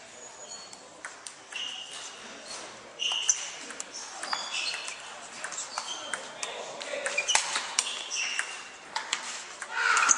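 Table tennis balls clicking off bats and tables, with many short high pings and clicks scattered through, thicker in the second half, over a background of voices.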